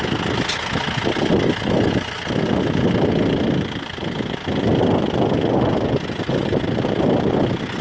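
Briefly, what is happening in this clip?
Vehicle engine running, its sound swelling and easing irregularly.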